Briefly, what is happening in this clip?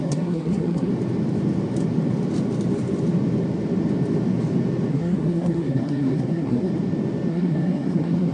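Jet airliner cabin noise during the climb after takeoff: the engines and rushing air make a steady, deep roar, with a faint high steady whine above it.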